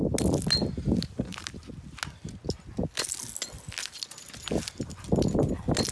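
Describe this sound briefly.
Hammer striking pieces of ice on a concrete sidewalk: a string of irregular sharp knocks and clinks as the ice is smashed.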